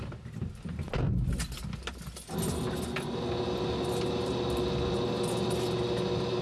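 Car keys jangling and clicking, with one heavy thud about a second in. From about two and a half seconds in comes a steady hum with faint whining tones as the car's ignition is switched on, just before the engine is started.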